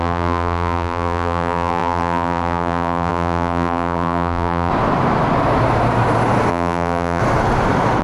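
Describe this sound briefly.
Tram running along its rails: a steady rolling noise that swells and eases a little.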